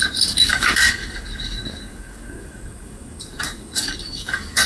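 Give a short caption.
Small bell inside a plastic cage ball toy jingling in short bursts as a kitten paws and bats the ball about.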